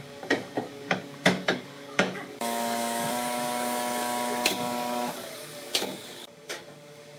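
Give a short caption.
Pneumatic nail gun firing into pine joints: a series of sharp single shots at irregular intervals, over a dozen in all, over a steady low hum.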